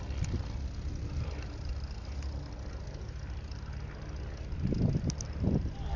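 Miles Magister's de Havilland Gipsy Major four-cylinder engine and propeller droning steadily overhead as the light trainer flies a display pass, with a couple of brief louder low swells near the end.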